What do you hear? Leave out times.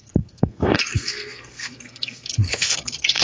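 Thick blended guava puree pouring from a blender jar into a mesh strainer.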